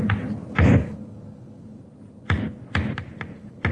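Chalk writing on a blackboard: a series of sharp taps and short scratches, a cluster in the first second and another in the second half.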